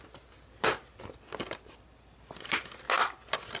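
Plastic DVD cases being handled close to the microphone: a few sharp rustling clacks, the loudest about a second in and a pair near the three-second mark.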